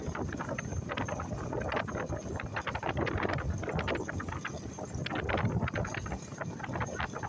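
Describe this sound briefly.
Bullock-cart race noise: a continuous rumble with dense, irregular clattering, and wind buffeting the microphone.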